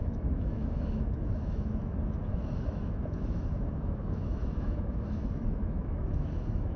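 Steady low outdoor rumble, with a soft hiss that swells and fades about once a second.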